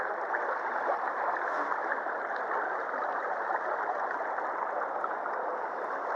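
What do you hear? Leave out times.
Shallow river water running steadily over rocks and stony riffles, an even rushing babble with no breaks.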